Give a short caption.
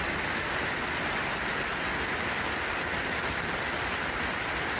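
Steady rain falling on wet pavement and puddles, an even hiss of many drops with no single louder event.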